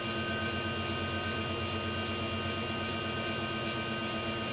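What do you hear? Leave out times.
Electric drive motor turning a ZF 5HP24 automatic gearbox in fifth gear, with the wheels spinning freely off the ground at a steady speed. It gives a steady hum of several fixed tones over a constant whirr of gears and tyres.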